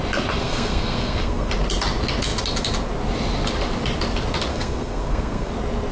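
Typing on a computer keyboard: several short runs of keystrokes with pauses between, busiest around one and a half to two and a half seconds in.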